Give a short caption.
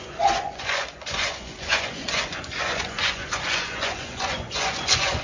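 A spoon stirring wet and dry dog food together in a feed pan.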